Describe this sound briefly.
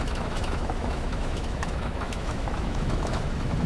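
Steady wind noise on the microphone over the low rumble of a Toyota Veloz driving along a rough dirt track.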